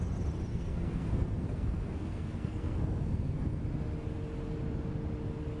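Honda CBR1000RR inline-four sport bike engine running at a steady cruise on the highway, its even note under heavy wind rush on the onboard microphone; the engine tone grows a little stronger about halfway through.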